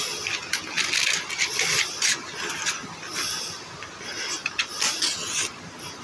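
Matchbox being handled: small clicks and rattles as it is opened and a wooden match taken out, then the match struck against the side of the box about four and a half seconds in.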